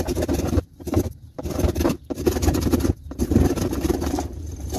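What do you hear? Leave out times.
A hand tool rasping and shaving along the curved edge of a pecan board in repeated hand strokes, shaping the edge of a pizza peel.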